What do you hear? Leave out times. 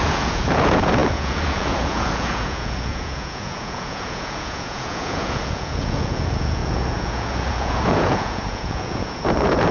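Road traffic passing close by on the bridge deck, with wind buffeting the microphone: a heavy low rumble.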